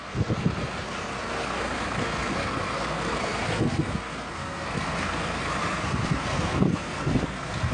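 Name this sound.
diesel truck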